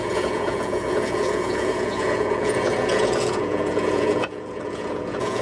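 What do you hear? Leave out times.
Drill press running, its twist bit cutting through a thin copper strip: a steady motor whine with the scrape of the cutting.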